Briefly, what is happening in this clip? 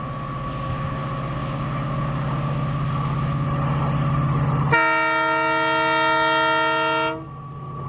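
WDG-4 (EMD GT46MAC) diesel-electric freight locomotive approaching under power, its engine rumble growing steadily louder.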